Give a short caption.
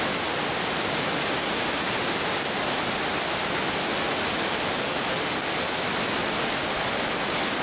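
Whitewater rapids of a mountain river pouring over boulders: a loud, steady rushing roar of water.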